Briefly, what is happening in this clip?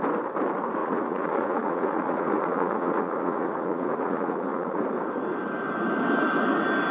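Aircraft turbine engines running with a steady roar.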